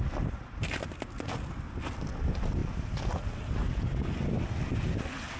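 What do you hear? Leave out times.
Wind buffeting the camera microphone in a low, uneven rumble, with irregular footsteps in snow.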